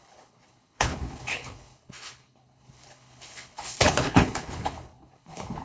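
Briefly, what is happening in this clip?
Hollow plastic knocks and scrapes of a compost bin's plastic cone bumping against its cardboard box as it is handled.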